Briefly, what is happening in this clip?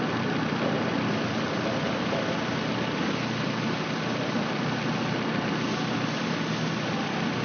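2006 Nissan Altima's four-cylinder engine idling steadily, now firing on all four cylinders after the ignition coils were replaced.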